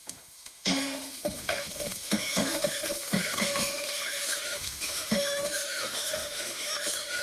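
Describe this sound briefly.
Spices (urad dal, cumin, mustard seeds and fenugreek) sizzling in hot oil in a stainless steel pot for a tempering.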